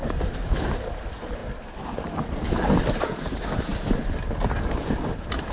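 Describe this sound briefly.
Mountain bike riding down a leaf-covered dirt trail: tyres rolling over dry leaves and dirt and the bike rattling over bumps, with wind rushing over the camera microphone.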